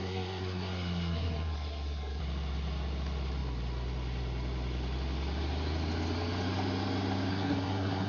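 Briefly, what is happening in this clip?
Diesel engine of a heavy earthmoving machine running hard.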